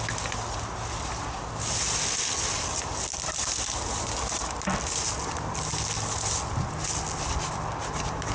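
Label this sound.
plant rustling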